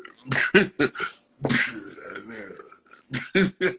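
A man laughing hard in short, loud bursts, with one longer drawn-out laugh in the middle.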